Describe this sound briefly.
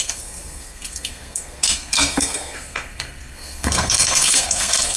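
A serving utensil knocking and scraping in a stainless steel pot, and clam shells clinking into a plate, as lentils with clams are dished up.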